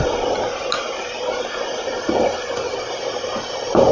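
Pink noise played through a resistor-capacitor low-pass filter into a small speaker: a steady hiss with its higher frequencies cut back. A sharp click about a second in and a knock near the end as a screwdriver is set on the trimmer resistor.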